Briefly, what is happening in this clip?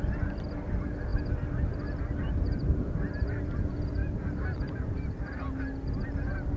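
A large flock of Canada geese honking, many birds calling over one another without a break as they fly in and land on a field. A steady low rumble runs underneath.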